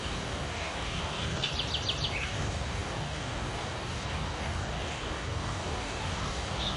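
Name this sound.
birds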